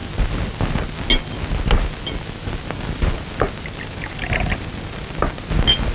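Low background rumble with a handful of soft, scattered clicks and knocks a second or two apart.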